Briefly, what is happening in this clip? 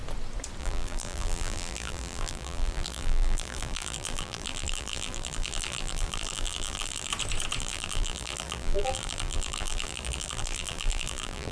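Rapid typing on a computer keyboard, in runs of quick key clicks broken by short pauses.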